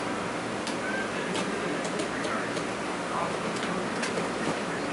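Knife cutting along the tightly sealed edge of a cardboard box: irregular small, sharp clicks and ticks, roughly two a second, over a faint hiss.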